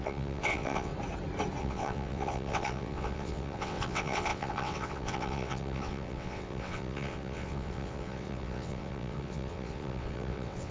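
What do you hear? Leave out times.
An oil filter housing cap is threaded back into place by hand, with scattered light clicks and scrapes.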